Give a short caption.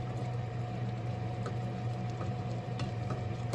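A stew simmering in a stainless steel pot, stirred now and then with a wooden spoon, with a few faint clicks. Under it runs a steady low hum with a thin high tone.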